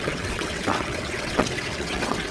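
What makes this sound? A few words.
water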